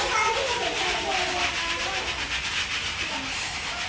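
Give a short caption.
Hair twist sponge being rubbed over short curly hair: a steady scratchy rustle throughout, with faint voices in the background.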